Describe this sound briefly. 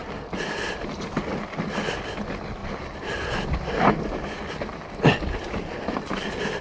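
Mountain bike descending a rough, grass-overgrown downhill trail: tyres on dirt and grass, with several sharp knocks from the bike.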